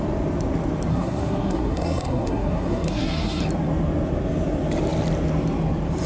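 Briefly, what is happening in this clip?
A spinning reel being wound in short spells, giving brief scratchy clicking bursts, over a steady low rumble with a hum.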